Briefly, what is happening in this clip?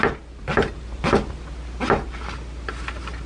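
Quick clicking of a pepper grinder seasoning raw pork, in two bursts.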